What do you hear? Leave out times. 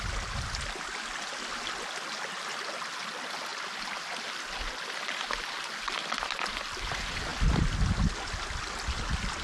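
Wind buffeting the microphone in uneven gusts over a steady faint hiss.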